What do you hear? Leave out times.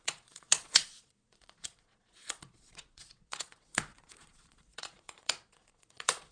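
LEGO plates clicking and snapping as they are pressed onto and pried off one another's studs, with a brick separator, in irregular sharp clicks.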